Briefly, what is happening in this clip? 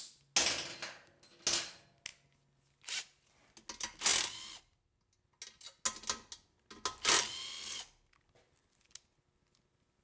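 Tool work on the engine shroud of a Briggs & Stratton lawn mower engine as it is taken off: irregular metallic clicks and rattles.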